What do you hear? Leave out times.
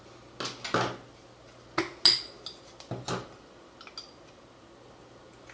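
A thin metal tool prying and scraping around the front speaker ring of a Bluetooth speaker's metal cylindrical housing. It makes scattered clicks, scrapes and sharp metallic clinks.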